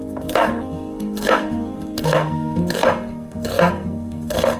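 Chef's knife slicing an onion into half rings and striking a wooden cutting board: six even chops, a little more than one a second.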